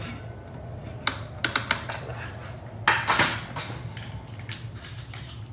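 A few light clicks and knocks as a circular saw and its extension cord are handled, with a cluster of sharper clicks about three seconds in; the saw is not running. A faint low hum sits underneath.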